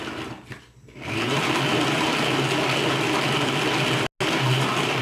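Tupperware Speedy Chef hand-cranked mixer whirring steadily as its crank is turned fast, beating cake batter. It eases off about half a second in, then runs strongly again, with a split-second gap near the end.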